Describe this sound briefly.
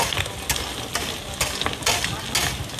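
Sand and stones being dug and shifted.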